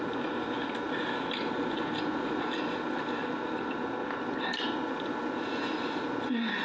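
A person chewing food with her mouth closed: soft, wet mouth clicks over a steady, faint room hum, with one sharper click about four and a half seconds in. Near the end comes a short low voiced sound from her, falling slightly in pitch.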